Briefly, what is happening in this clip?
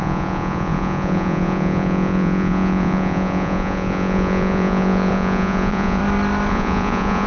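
BMW race car's engine heard from inside the cabin, running hard under load at racing speed over steady road and wind noise.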